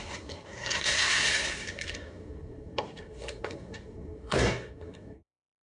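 Dry cereal poured from a cup into a robot vacuum's plastic dustbin, a rattling pour about a second in. It is followed by a few light clicks and one loud plastic knock about four and a half seconds in.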